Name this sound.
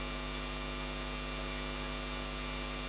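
mains hum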